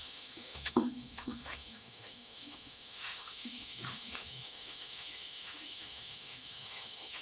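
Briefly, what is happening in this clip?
Wooden spoon slowly stirring a foamy liquid in a plastic bowl: faint swishing with scattered light knocks of the spoon against the bowl. A steady high-pitched trill runs underneath.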